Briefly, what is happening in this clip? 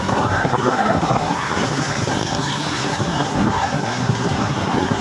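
Wind buffeting the microphone over a steady rush of road and engine noise from a moving donkey cart with motorcycles riding alongside, with people shouting throughout.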